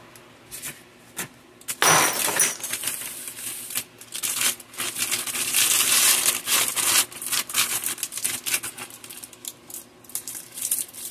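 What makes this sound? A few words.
plastic bag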